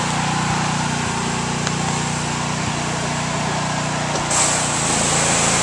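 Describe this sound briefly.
Small gasoline engine of a pressure washer running steadily.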